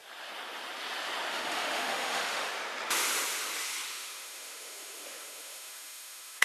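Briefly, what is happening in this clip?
Surf washing onto a beach.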